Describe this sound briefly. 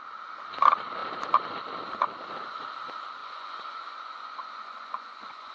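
Muffled wind and surf heard through a sealed waterproof camera housing, with a steady tone-like resonance and about a dozen sharp, irregular taps on the case.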